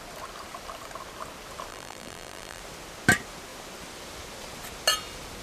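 Tea pouring from a small stainless-steel teapot into a steel camping mug in the first couple of seconds, then a sharp metal knock as the teapot is set down on a steel pan lid, and a ringing metal clink near the end.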